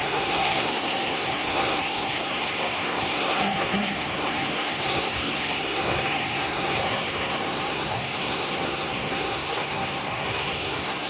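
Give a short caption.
Electric sheep shears running steadily, a constant motor hum with an even whir over it.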